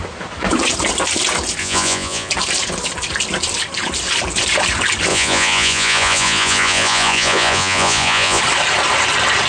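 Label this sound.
water tap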